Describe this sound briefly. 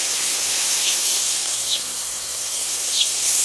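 Skewered meat sizzling on a charcoal grill.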